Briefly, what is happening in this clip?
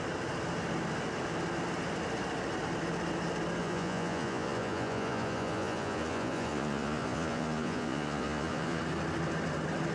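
Diesel-electric locomotive hauling a container freight train, rolling slowly closer, its engine drone and wheel rumble growing steadily louder.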